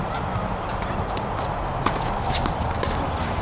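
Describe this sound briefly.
Tennis balls struck by rackets and bouncing on a hard court.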